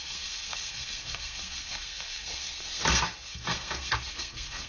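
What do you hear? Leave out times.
Cloth rag rubbed briskly back and forth over a workbench top, wiping off marker writing, in quick repeated strokes.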